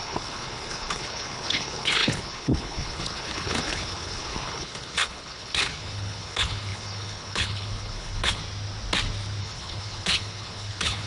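A cleaver chopping through a slab of ribs laid on a banana leaf: about nine sharp chops, roughly one a second, in the second half. Before that, scattered knocks and clicks of footsteps on river stones, one stone clack louder than the rest.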